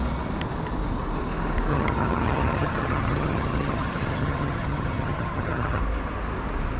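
Steady outdoor street noise with a low traffic rumble, and a few faint ticks.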